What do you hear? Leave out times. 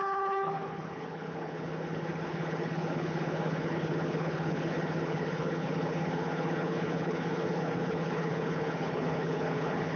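Passenger train locomotive running with a steady hum at a station.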